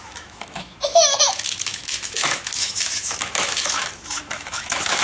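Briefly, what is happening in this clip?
Small plastic toy pieces clattering and clicking against each other in a plastic bowl as they are handled.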